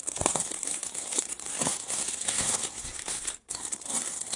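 Clear plastic kit bag crinkling and rustling as a plastic model sprue is handled inside it, with a few sharp clicks.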